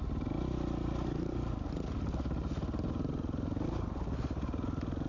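Two-stroke dirt bike engine running at part throttle, its revs rising and falling repeatedly.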